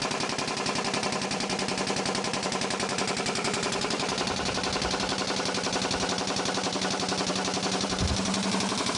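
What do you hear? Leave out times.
Air-over-hydraulic jack's air-driven pump chattering rapidly and evenly as it presses a cast iron valve sleeve out of a steam stoker engine's cylinder head.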